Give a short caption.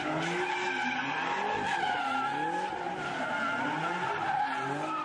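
Car spinning donuts: a steady tire squeal.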